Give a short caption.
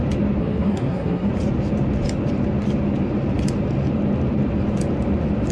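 Clear plastic pocket pages of a comb-bound cash-envelope book being handled and leafed through.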